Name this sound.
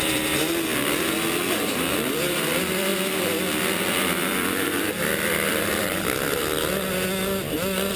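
dirt bike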